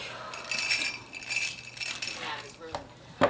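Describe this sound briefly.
A phone and other things being handled on a wooden table.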